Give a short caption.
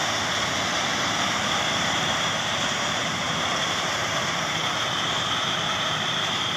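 Jaw crusher plant running under load, with its belt conveyors.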